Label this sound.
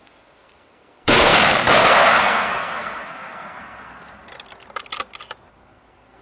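rifle shot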